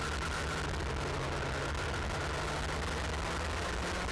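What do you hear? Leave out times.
IAME X30 125cc two-stroke kart engine running hard on track, picked up by a camera mounted on the kart, with wind noise over the microphone.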